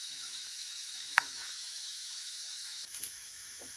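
Steady high-pitched insect chirring of a rural evening, with faint distant voices and one sharp click about one and a half seconds in.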